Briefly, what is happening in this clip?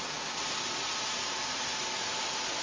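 Steady, even rushing noise of large air blowers in a chilled, air-conditioned hall, with a faint steady whine mixed in.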